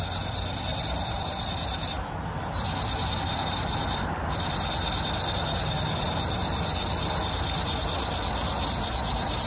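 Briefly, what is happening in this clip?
Maroon abrasive pad scrubbing steadily along a titanium bicycle frame tube, brushing scratches out of the satin finish with the grain.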